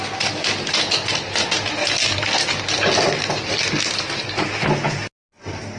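A spice sachet being tapped and shaken to empty masala powder over mutton in a pressure cooker: a quick, irregular run of light ticks and clicks, with one louder knock about four and a half seconds in. The sound cuts off abruptly near the end.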